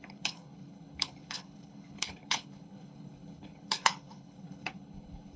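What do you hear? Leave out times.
A metal spoon scraping and clinking in an opened tin can while canned sweetcorn is scooped into a plastic bowl: about a dozen light, irregular clicks.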